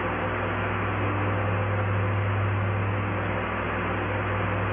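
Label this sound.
noise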